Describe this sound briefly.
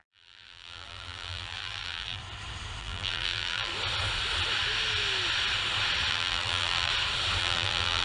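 Wind rushing over a skier's body-mounted camera microphone, with a low rumble under a steady hiss of skis sliding through snow that swells and eases in long stretches.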